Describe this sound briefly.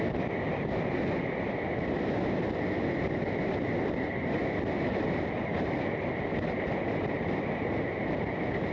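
Steady wind noise on a helmet-mounted camera while riding a 2009 Harley-Davidson Fat Boy motorcycle at highway speed.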